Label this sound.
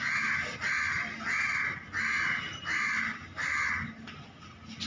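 crow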